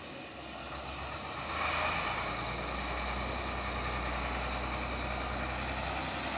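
Diesel engine of a Foton dump truck idling, a steady low drone that grows louder about one and a half seconds in and then holds.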